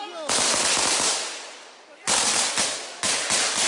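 Machine-gun fire in three rapid bursts: the first about half a second in, the second just past two seconds, the third just past three seconds. Each burst trails off in echoes.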